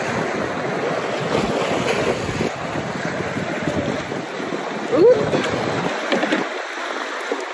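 Steady wind on the microphone and water lapping around a small boat. A short rising voice-like sound is heard about five seconds in, followed by a light click.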